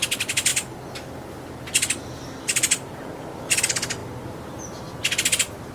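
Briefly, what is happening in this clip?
Hooded orioles giving dry, rattling chatter calls.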